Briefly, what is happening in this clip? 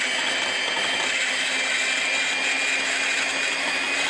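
Morphy Richards 300 W electric hand mixer whipping cream in a glass bowl: a few clicks.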